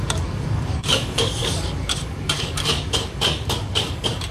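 A quick series of sharp knocks or clinks, about four a second, starting about a second in, over a low steady rumble.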